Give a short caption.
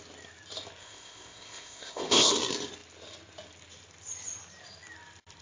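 Jaggery syrup with grated coconut sizzling in a pan while cooked green gram is stirred in with a wooden spoon.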